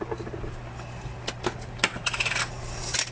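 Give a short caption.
Hand-twisted spice grinder being turned over a pot: a series of sharp, irregular clicks and crunches.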